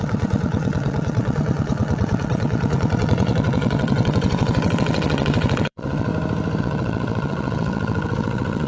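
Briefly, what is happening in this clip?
Engine of a hand tractor plowing a nearby rice paddy, running steadily with a rapid, even beat.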